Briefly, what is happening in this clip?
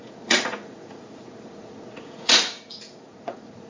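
Knife chopping cherries: sharp, uneven knocks of the blade striking the hard surface beneath, about a dozen, each with a brief ring.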